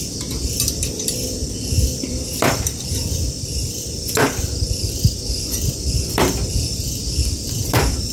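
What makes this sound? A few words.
throwing knife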